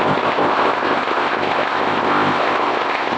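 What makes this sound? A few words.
rain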